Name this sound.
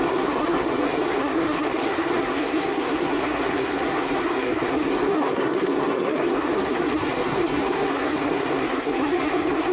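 vibrating sieve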